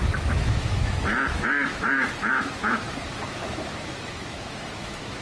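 A duck quacking five times in a quick series, about three quacks a second. The calls stop and leave a steady hiss.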